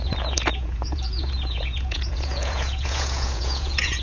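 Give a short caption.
Someone eating noodle soup: slurping noodles, with scattered clinks of a fork and spoon against the bowl.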